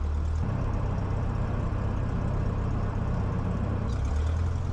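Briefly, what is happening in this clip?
1966 Cessna 150's four-cylinder Continental O-200 engine and propeller running at low taxi power, a steady drone that steps up or down in pitch a few times.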